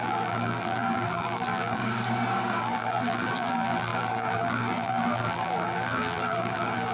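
Hurom slow juicer's motor running with a steady low hum as its auger presses citrus pulp.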